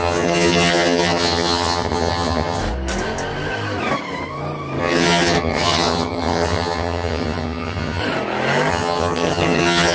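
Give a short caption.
Car engines revving hard and tires screeching as cars spin donuts, among them a red Dodge Charger.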